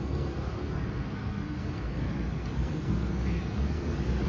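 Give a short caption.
Street traffic rumbling steadily, with people talking in the background.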